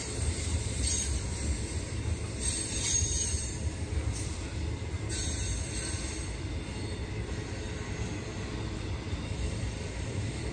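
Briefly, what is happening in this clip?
Double-stack intermodal freight cars rolling past with a steady rumble of wheels on rail.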